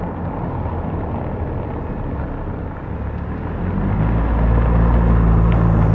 Berlin: Vermessungspunkt Friedel- / Pflügerstraße - Klangvermessung Kreuzkölln ::: 22.02.2013 ::: 02:54